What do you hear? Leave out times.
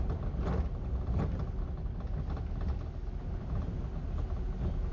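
Car rolling slowly over a rutted dirt track, heard through a camera mounted on its roof.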